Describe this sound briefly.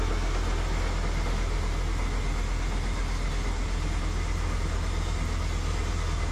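International Harvester 3588 tractor's six-cylinder diesel engine running steadily at a low speed.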